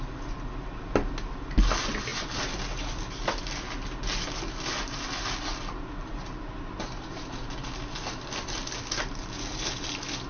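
Clear plastic bag crinkling in spells as a toy figure is worked out of it, after two light knocks in the first two seconds.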